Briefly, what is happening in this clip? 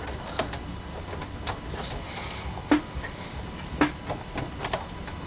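Scattered light clicks and taps, a dozen or so spread unevenly, as a graphics card is handled and pressed down into a PC motherboard's expansion slot inside a metal case, over a steady background hiss.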